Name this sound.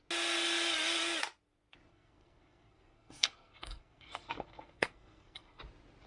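drill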